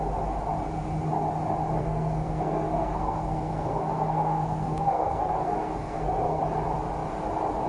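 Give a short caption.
Inside a moving elevated metro train: the steady running rumble of the train on its rails.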